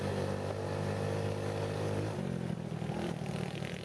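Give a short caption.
Off-road buggy engine running while the buggy drives along a dirt trail, its pitch falling and rising several times as the throttle changes.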